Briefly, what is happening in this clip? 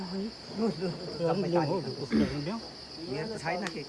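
A steady, high-pitched drone of insects, with people's voices talking over it.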